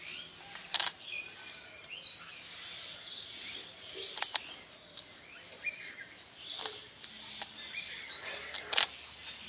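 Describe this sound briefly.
A squirrel crunching hard toast, giving sharp crunches at irregular intervals, with birds chirping in the background and a steady high whine.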